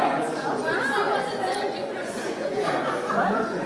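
Indistinct chatter: several voices talking at once, none of them clear enough to make out.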